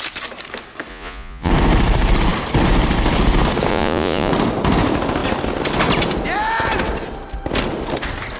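Gunfire: a few scattered shots, then a sudden, sustained fusillade of rapid automatic rifle fire from about one and a half seconds in, tailing off near the end.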